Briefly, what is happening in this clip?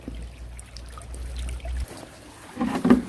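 Water trickling and pouring while a plastic jerry can is handled.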